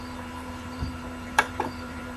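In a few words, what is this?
mouse click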